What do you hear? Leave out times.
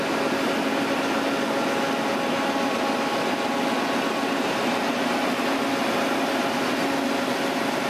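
Multitec G5 web offset printing press running, a steady mechanical hum and whir with a few steady tones.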